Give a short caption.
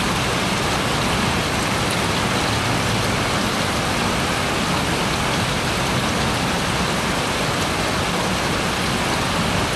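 Steady rain falling on a grassy lawn and trees, an even hiss of drops.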